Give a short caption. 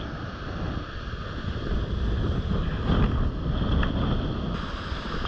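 Wind buffeting the microphone over breaking surf and churning whitewater.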